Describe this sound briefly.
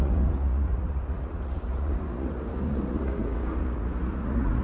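Steady road and wind noise from riding along a street: a continuous low rumble with a few faint clicks, and traffic around it.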